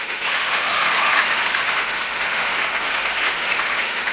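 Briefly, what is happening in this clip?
Audience applauding.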